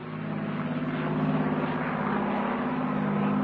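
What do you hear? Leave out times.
Avro Lancaster bomber's four Rolls-Royce Merlin V12 piston engines running as it flies past overhead.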